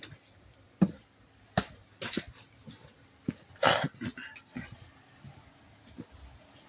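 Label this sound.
footsteps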